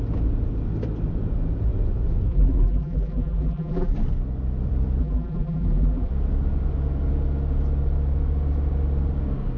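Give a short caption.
Honda kei car on the move, its engine and road noise making a steady rumble.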